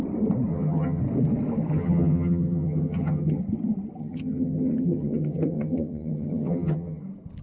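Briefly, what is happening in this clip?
Underwater sound picked up by a submerged camera during an underwater hockey game: a dense, muffled rumble of churning water and bubbles.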